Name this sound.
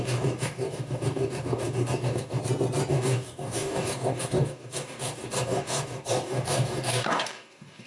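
hand saw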